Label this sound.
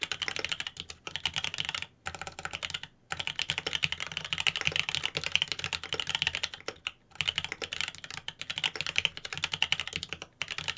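mechanical keyboard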